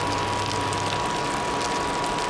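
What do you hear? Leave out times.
Butter and oil sizzling and bubbling around potatoes in a frying pan, an even hiss with scattered small crackles.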